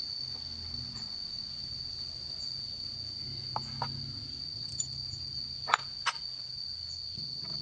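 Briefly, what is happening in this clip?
Insects trilling: one steady high-pitched note that holds throughout.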